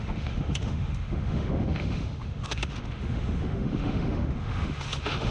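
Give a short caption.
Wind buffeting an action camera's microphone over the slosh of water against a kayak hull. Scattered clicks, knocks and rattles run through it as a fish and gear are handled on the deck.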